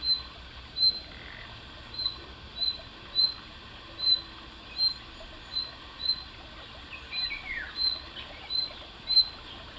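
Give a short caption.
Birds calling in woodland.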